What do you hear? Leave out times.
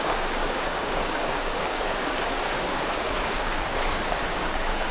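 Shallow, low-running woodland stream babbling over rocks: a steady rush of water.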